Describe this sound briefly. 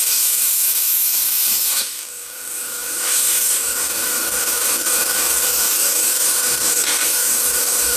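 Plasma cutter arc hissing steadily as the Arccaptain CUT50 torch cuts through quarter-inch steel bar.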